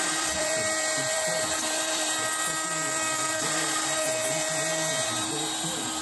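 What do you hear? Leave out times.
Shapeoko CNC router spindle running at high speed while a small end mill cuts a dark hardwood guitar bridge blank: a steady high whine with cutting noise.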